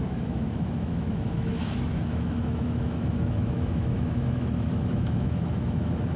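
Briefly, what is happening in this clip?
Steady engine and road rumble inside a moving vehicle's cabin, driving on without change.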